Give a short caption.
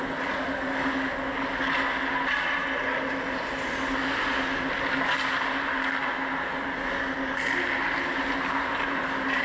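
Ice hockey play heard from a player's camera on the rink.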